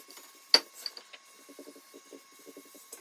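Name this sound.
cloth rubbing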